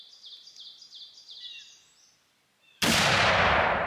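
A Pedersoli side-by-side muzzleloading shotgun, loaded with 100 grains of powder and 100 grains of shot, fires once about two and a half seconds in: a sudden, very loud blast that rings out and slowly fades. Before the shot a bird sings a run of quick, repeated falling chirps.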